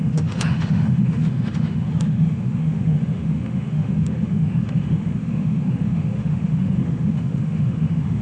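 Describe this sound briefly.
Freight train of tank wagons rolling over a level crossing: a steady low rumble.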